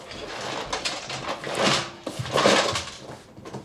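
Loose screws rattling and sliding inside a cardboard PC-case box as it is tilted, with the cardboard rubbing. The bag holding them has burst open. The sound grows louder twice around the middle and dies away near the end.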